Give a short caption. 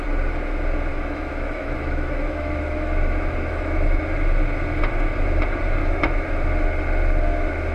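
Toyota Land Cruiser KDJ125's 3.0-litre turbodiesel engine running at low speed as the vehicle crawls along a rough dirt track.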